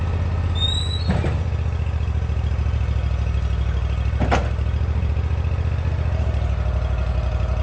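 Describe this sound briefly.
Portable bandsaw sawmill's engine running steadily.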